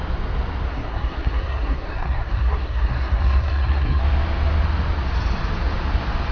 cologne, merheim, hohensyburgstr, tram station and gate
Cologne, Germany